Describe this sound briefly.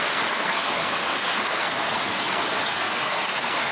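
Heavy rain and hail pelting a paved street, a dense, steady hiss.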